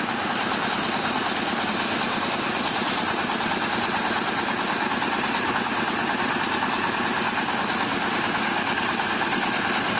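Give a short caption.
Mobile rice mill running: its diesel engine runs steadily, driving the huller and blower, in a loud, even mechanical din that does not change.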